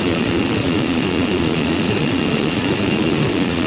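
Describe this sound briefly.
Scalding and plucking machines of a chicken slaughter line running: a steady, loud mechanical drone with a thin, constant high whine over it.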